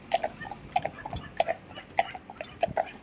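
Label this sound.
horse hooves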